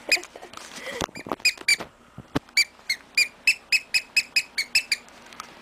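Green frog rubber squeaky toy squeezed over and over in short squeaks. There are a few early on, then a pause, then a fast run of about three to four squeaks a second. Two sharp knocks come around one and two seconds in.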